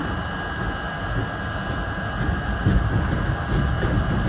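R32 subway car running along the track, heard from inside the car: a steady rumble of wheels on rail and traction motors with a thin, steady high whine. The rumble grows louder and rougher, with low thumps, about three seconds in.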